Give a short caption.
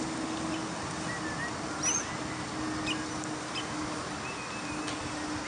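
Outdoor ambience.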